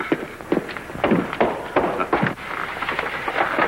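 Footsteps on a hard floor: a string of irregular steps.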